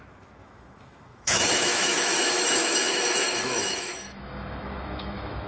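Fire suppression system discharging: a sudden loud hiss of pressurised extinguishing agent bursting out about a second in, lasting about three seconds before dying down to a fainter steady noise.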